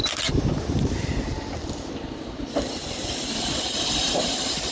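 Low, steady rumble of an exo commuter train rolling slowly through the rail yard, with one short sharp click about half a second in.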